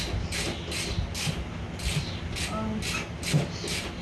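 Hand-tool work on a Suzuki ATV's front end: an even rhythm of short, high-pitched scraping strokes about two a second, and one sharp metal clank about three seconds in.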